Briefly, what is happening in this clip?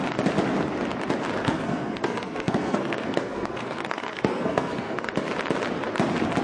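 Fireworks going off, many sharp pops and crackles overlapping in a steady, continuous din.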